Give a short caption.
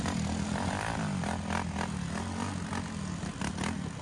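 Quad bike (ATV) engine running while riding along a gravel track, with rattling over the rough surface.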